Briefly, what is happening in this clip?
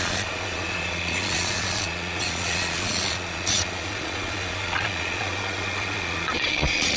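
Electric motor spinning a sanding drum, with a wooden spatula pressed against the abrasive sleeve in repeated strokes: a rasping, grinding rush over a steady motor hum.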